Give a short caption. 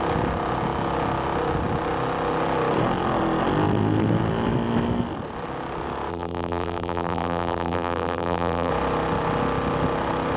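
Radio-controlled model aircraft's motor and propeller heard from the onboard camera, its pitch shifting as the throttle changes while it comes down and rolls on the grass, with wind noise on the microphone.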